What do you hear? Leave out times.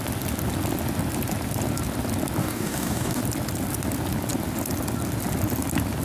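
Steady low rumbling background ambience with scattered light crackles and ticks throughout.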